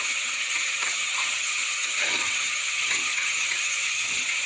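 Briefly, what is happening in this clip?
Chopped onions sizzling in hot oil in a pressure cooker pot, sautéing until soft, while a metal spoon stirs them with scattered clicks and scrapes against the pot.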